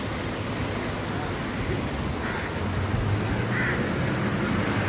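Steady hiss of seaside ambience, with two faint crow caws about two and a half and four seconds in.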